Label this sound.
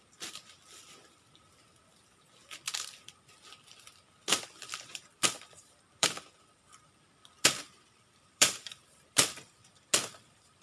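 strikes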